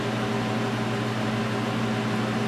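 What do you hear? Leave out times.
A room heater running: a steady, unchanging hum over an even hiss.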